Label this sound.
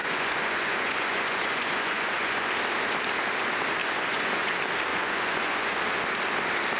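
applause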